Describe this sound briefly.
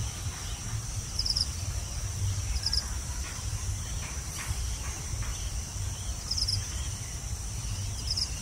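Insects droning steadily at a high pitch.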